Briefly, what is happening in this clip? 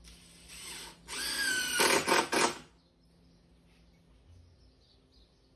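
Power drill running into pine boards in two bursts.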